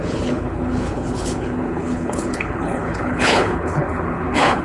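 Two brief rustling swishes over a steady low hum, the second a little louder: handling noise as a vinyl record is set onto the Technics turntable's platter.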